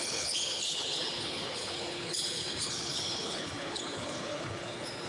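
Basketball being played: the ball bouncing on the hall floor and sneakers squeaking as players cut and stop, with scattered voices of players.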